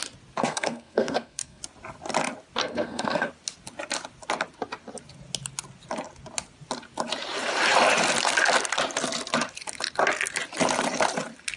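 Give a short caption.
Dry soap chips crunching and crackling as fingers crumble and squeeze them, in short crisp bursts.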